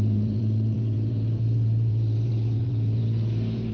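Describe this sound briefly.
Challenger 1 tank's Rolls-Royce CV12 turbocharged diesel engine revving under load.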